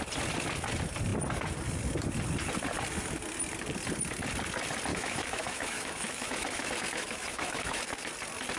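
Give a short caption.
Mountain bike rattling and clattering down concrete steps: a dense, continuous run of knocks from the bike jolting over each step edge.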